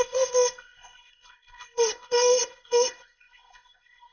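Electric fishing device buzzing in short bursts of one steady pitch as it is switched on and off with its pole in the water: three quick buzzes, then three more about two seconds in, the fifth one a little longer.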